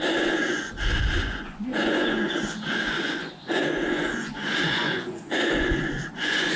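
A hiker breathing hard close to the microphone, a loud breath about every second, winded from the steep climb.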